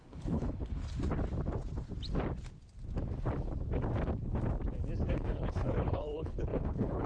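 Strong wind buffeting the microphone with a constant low rumble, while tall dry grass rustles and crunches in quick irregular bursts as someone pushes and climbs through it.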